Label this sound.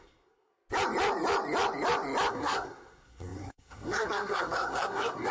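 dog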